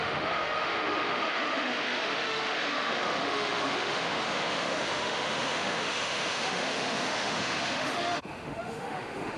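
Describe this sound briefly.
Airbus A380-841's four Rolls-Royce Trent 970 turbofans at takeoff thrust, a loud steady jet roar as the airliner lifts off and climbs out.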